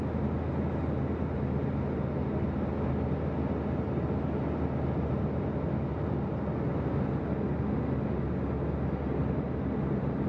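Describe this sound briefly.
Steady in-cabin drone of an Embraer 190 jet airliner in cruise: the rush of airflow over the fuselage with the low hum of its GE CF34 turbofan engines, heard from a window seat beside the wing.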